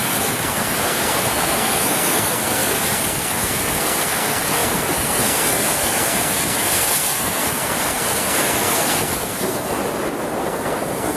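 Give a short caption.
Lake Superior waves breaking and washing over the rocky shoreline in a steady rush of surf, with wind buffeting the microphone.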